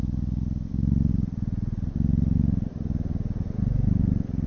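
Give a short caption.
Domestic cat purring close up: a steady low rumble pulsing in an even in-and-out rhythm.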